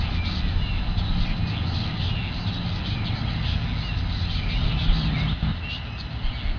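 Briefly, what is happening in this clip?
Outdoor ambience from a nest camera: a steady low rumble throughout.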